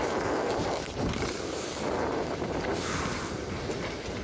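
Wind rushing over the microphone of a camera moving downhill on snow, mixed with the scraping of a ride over packed snow. The noise swells and fades every second or so, with a couple of short scrapes a little over a second in.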